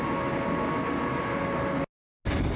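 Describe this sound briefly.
Mercedes-Benz Axor rail-cleaning truck running along tram rails on its rail guide wheels: a steady, loud mechanical drone from its engine and cleaning equipment.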